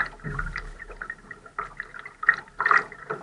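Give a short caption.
Water splashing and gurgling against a Laser dinghy's hull, broken by many irregular small taps and clicks.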